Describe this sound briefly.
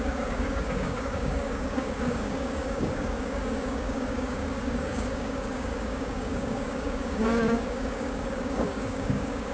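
Steady buzzing drone of a swarm of Korean native honeybees (Asian honeybees) flying out of and around their box hive.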